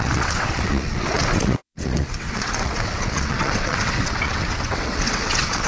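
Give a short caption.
Wind buffeting the GoPro microphone as a downhill mountain bike rolls fast over a dirt trail, with tyre noise and the bike clattering over the rough ground.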